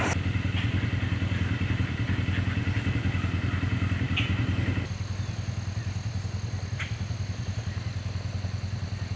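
Engine of a Kubota side-by-side utility vehicle idling steadily. A faint, steady high tone joins about halfway through.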